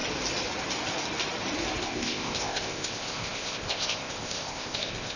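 Steady rain falling, with individual nearby drops tapping now and then.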